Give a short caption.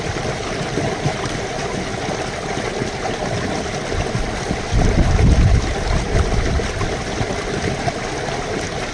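Brook of running water babbling and trickling steadily.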